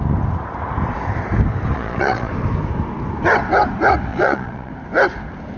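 Giant schnauzer puppy barking: about seven short barks starting about two seconds in, four of them in quick succession in the middle.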